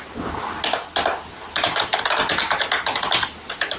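Typing on a computer keyboard: a few separate keystrokes in the first second or so, then a quick, steady run of keystrokes through the rest.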